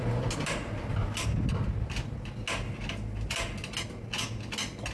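Irregular sharp clicks and clinks of metal parts and hand tools being handled during a gear repair, about a dozen over a few seconds.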